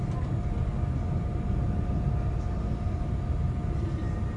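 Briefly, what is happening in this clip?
Chicago 'L' rapid-transit train running on elevated track, heard from inside the car: a steady low rumble of wheels and running gear with a faint steady whine.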